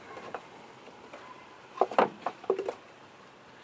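Wooden beehive frame knocking and scraping against the wooden hive box as it is pried loose and lifted out, with a few faint clicks first and then a short cluster of knocks and scrapes about two to three seconds in.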